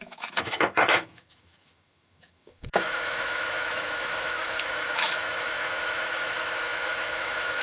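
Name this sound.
circular saw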